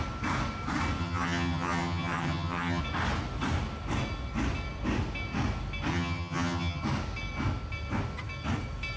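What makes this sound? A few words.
steam locomotive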